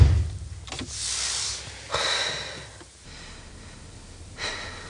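A woman breathing and sighing quietly, with three separate audible breaths spaced a second or two apart.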